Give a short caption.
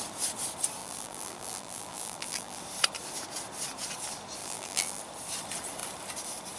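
A clump of moss rubbed and scraped over a blackened stainless-steel panel of a Littlebug Junior hobo stove, scrubbing off soot from the wood fire, in a run of short, uneven scrubbing strokes.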